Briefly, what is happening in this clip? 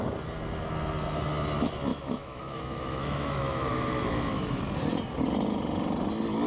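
Yamaha YZ125's two-stroke single-cylinder engine running under the rider's throttle, its pitch rising and falling as he rides.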